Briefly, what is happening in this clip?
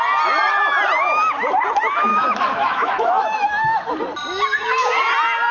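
A group of young women shrieking and squealing together, mixed with laughter.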